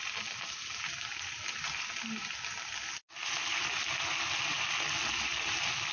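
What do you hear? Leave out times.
Potato and taro pieces frying in mustard oil in a kadai, a steady sizzle with small crackles, as a ginger-garlic-tomato paste is added and stirred in with a spatula.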